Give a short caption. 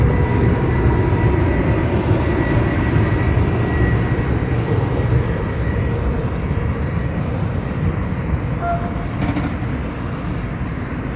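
Passenger train with an E.464 electric locomotive rumbling steadily along the tracks.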